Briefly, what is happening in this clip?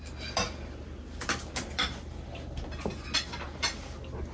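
Cutlery and serving utensils clinking against plates and dishes while food is dished out: about a dozen short, irregular clinks.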